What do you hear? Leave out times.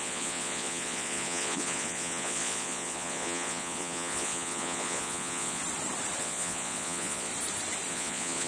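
Shallow rocky stream running over stones and small cascades.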